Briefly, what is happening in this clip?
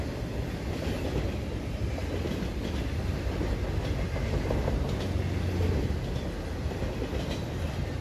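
Intermodal freight train rolling past, its double-stack container well cars and trailer-carrying flatcars making a steady low rumble, with repeated clicks of wheels passing over the rail joints.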